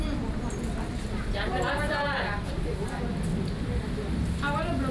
tuman, Keelung - Tourist
A group of tourists of different nationalities in the pavilion to rest, Sony PCM D50 + Soundman OKM II